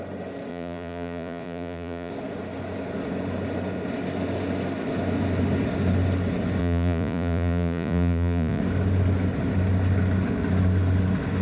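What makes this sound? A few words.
combine harvester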